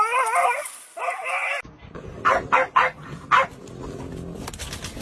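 A wavering, high whine for about the first two seconds. Then a dog gives about four short, sharp barks in quick succession, with small scuffling noises.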